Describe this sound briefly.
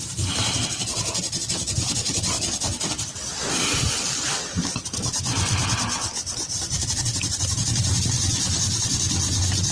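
Colored pencil shading on paper: repeated rubbing strokes of the pencil lead across the sheet, coming in uneven spells.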